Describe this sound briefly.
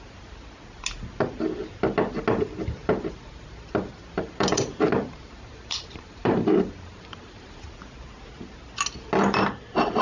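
Irregular small metallic clicks and clinks as the brass burner and valve parts of a gasoline blowtorch and a steel open-end spanner are handled and set down on a wooden workbench, with a few louder knocks.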